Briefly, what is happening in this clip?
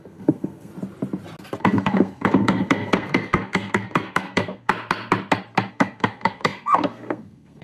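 Wooden mallet striking a pine table leg, driving a glued joint onto the rail.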